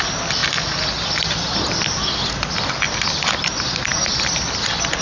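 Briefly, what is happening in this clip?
Stray cats and kittens crunching dry kibble from a plastic tub: irregular short crunches and clicks over a soft steady hiss.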